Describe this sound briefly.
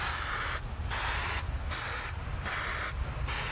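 Aerosol spray can of DupliColor CarArt temporary paint spraying in about six short hissing bursts, with brief pauses between strokes as letters are painted on a vehicle panel.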